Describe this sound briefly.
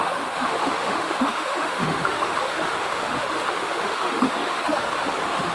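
Rocky mountain stream flowing over boulders in small cascades: a steady rush of water with small irregular splashes.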